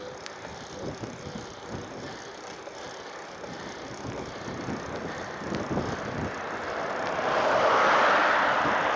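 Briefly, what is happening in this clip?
Mountain bike rolling on asphalt, with steady wind and tyre noise and scattered clicks and rattles from the bike.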